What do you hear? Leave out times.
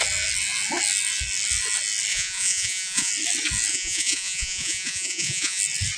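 Electric hair clippers running steadily, buzzing while cutting short hair held up on a comb, with scattered soft low bumps.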